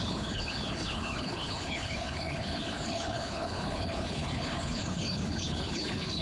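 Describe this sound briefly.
Small birds chirping and singing in quick, short notes over a steady outdoor background hiss.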